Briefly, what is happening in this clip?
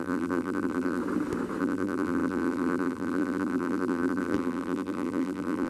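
A steady mechanical hum, like an engine idling.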